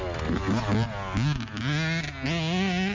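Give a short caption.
Small youth dirt bike engines revving as several bikes ride past one after another, the pitch rising and falling with the throttle and gear changes.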